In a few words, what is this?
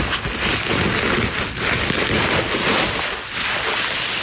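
bubble wrap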